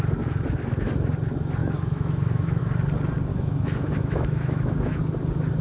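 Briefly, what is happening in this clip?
Motorbike running steadily as it cruises along a street, heard from the pillion seat behind the rider.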